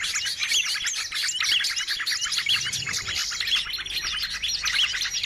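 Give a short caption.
Bird-lure (suara pikat) recording: many small songbirds chirping and calling at once in a dense, unbroken chorus of short, high overlapping notes. Mixes of this kind are played to draw wild birds in for trapping.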